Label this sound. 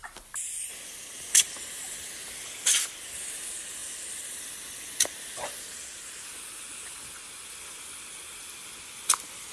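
garden hose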